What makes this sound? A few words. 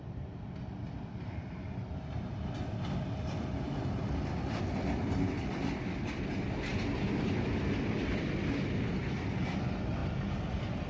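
passenger train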